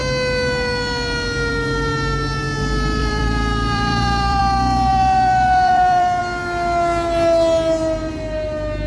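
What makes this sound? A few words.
siren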